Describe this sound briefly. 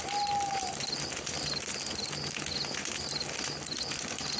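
Outdoor nature ambience: a few short bird calls and two brief trills stand out over a high, evenly pulsing background and scattered faint clicks.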